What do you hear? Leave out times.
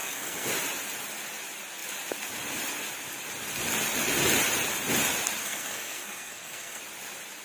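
Water rushing and splashing down a small rocky cascade, a steady noise with sudden cuts between shots.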